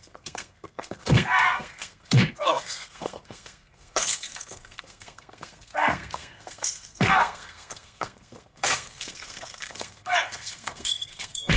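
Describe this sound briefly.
Gloved punches landing on a hanging heavy bag: a run of irregular thuds.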